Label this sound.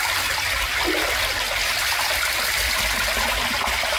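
stream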